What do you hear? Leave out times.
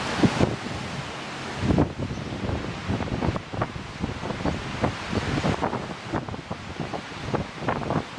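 Wind buffeting the camera microphone on a high balcony, a rushing noise that swells in gusts and flutters in short bursts, with the wash of surf breaking on the beach below underneath it.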